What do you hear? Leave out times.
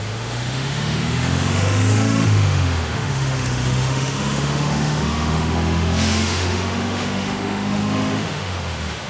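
A car goes by on the wet street.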